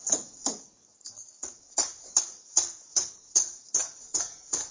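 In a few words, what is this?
tapping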